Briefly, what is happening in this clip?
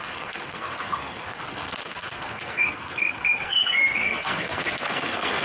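Leaves and branches of a tibig fig tree rustling and shaking as a man climbs through it.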